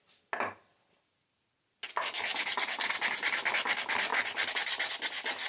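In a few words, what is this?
sandpaper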